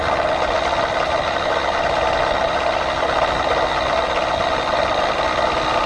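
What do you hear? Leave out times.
Small engine of a motorized bicycle running steadily at cruising speed, heard from on the bike itself.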